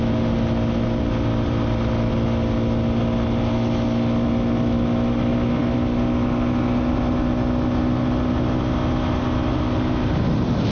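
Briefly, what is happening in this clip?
Motorcycle engine running at a steady cruising pace.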